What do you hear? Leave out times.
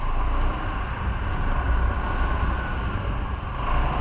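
Motorcycle riding at low city speed, its engine running under steady wind and road noise on the microphone.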